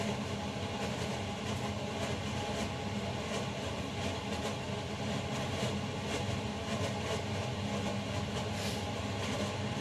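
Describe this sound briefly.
Steady low mechanical hum and rumble.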